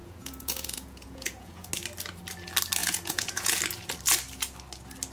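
Plastic packaging wrap of an L.O.L. Surprise ball crinkling as it is peeled off and unwrapped by hand, in many short, irregular crackles.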